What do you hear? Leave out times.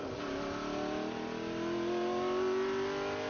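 A car engine accelerating hard.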